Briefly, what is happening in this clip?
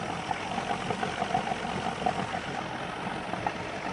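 Evinrude V6 two-stroke outboard motor, cowling off, idling steadily and evenly with its lower unit in a tub of water. It idles well here even though two of its cylinders are low on compression.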